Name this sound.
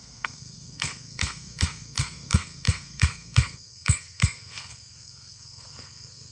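machete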